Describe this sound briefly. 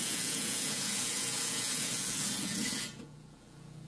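10-inch Hi-Tech lapidary trim saw switching on and running, its wet blade cutting a slab from a red jasper block. A loud, steady cutting hiss sits over the motor hum while the stone is pushed through the blade.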